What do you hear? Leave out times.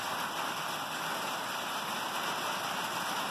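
Steady rain: an even, continuous hiss of rainfall with no breaks.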